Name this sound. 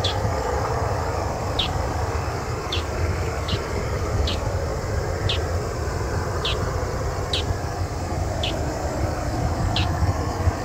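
jet engine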